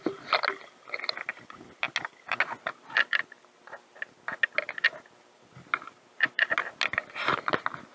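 Irregular clicks, knocks and splashes as a hooked rainbow trout thrashes at the surface and is played in with a baitcasting outfit. Noisier bursts of splashing come about a second in and again around seven seconds in.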